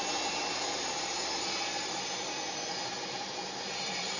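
Table saw running steadily as a wooden board is fed slowly through the blade.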